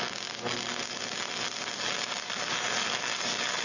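Stick welding arc, just struck by stabbing the electrode at the plate, burning with a steady crackling hiss.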